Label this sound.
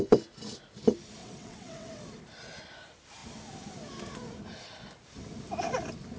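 wok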